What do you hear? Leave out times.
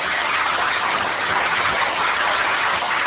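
Steady rain falling on wet ground and puddles, an even hiss with no other distinct sound.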